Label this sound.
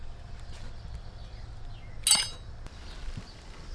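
metal hardware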